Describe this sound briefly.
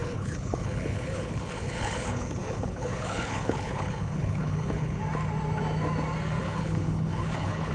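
Axial SCX radio-controlled rock crawler's electric motor and gears whining as it creeps over rock, the pitch rising and falling with the throttle.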